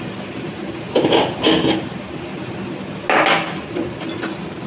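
Crockery clattering as plates are handled and set down on a kitchen counter: a quick run of knocks about a second in, then two sharp knocks a little after three seconds, over a steady low hum.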